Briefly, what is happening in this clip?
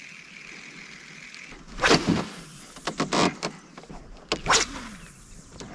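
Handling noise in a canoe while fishing: a quiet start.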